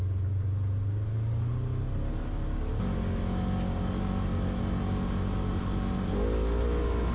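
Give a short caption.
Polaris Ranger 900 XP side-by-side's twin-cylinder engine pulling as the machine drives, heard from inside its open cab.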